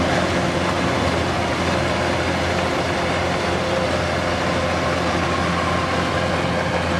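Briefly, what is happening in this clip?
Kubota DC-105X combine harvester running steadily as it harvests rice: a constant low engine drone under a dense mechanical din from its cutting and threshing machinery.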